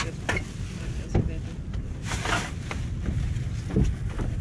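Low wind rumble on the microphone in a sailboat's cockpit, with several sharp knocks and thumps as people move about the deck, and a brief hissing rustle about halfway through.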